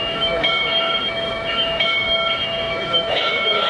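O-gauge model steam locomotive running by with its onboard sound system sounding a long, steady whistle. About three seconds in, the clatter of cars rolling over the three-rail track joins it.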